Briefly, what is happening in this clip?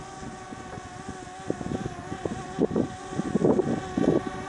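1974 John Deere 300 snowmobile's Kohler 295 two-stroke engine running at low speed, with an irregular popping, uneven beat.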